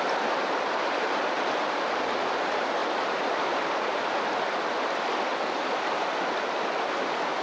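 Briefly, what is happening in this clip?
Steady rush of a large, fast-flowing river's current.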